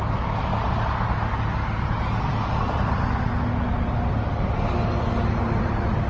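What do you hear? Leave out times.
Steady low hum of a car idling in stopped traffic, heard from inside the cabin. A broad rushing noise swells a few times over it.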